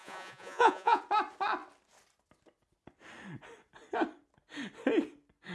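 A man laughing: a quick run of short laughs about half a second in, then a few quieter ones near the end.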